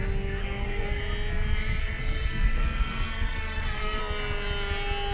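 Fox .45 two-stroke glow engine of a radio-controlled model airplane in flight, a steady high buzz from the engine and propeller, its pitch wavering slightly as the plane flies around.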